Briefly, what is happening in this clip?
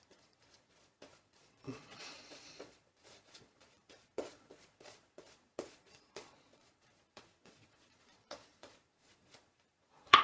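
Shaving brush working lather onto the face and neck: soft, scattered brushing swishes and small clicks.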